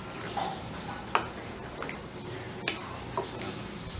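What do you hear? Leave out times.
A spatula stirring thick curry in an aluminium pan, with scattered clicks and scrapes against the pan.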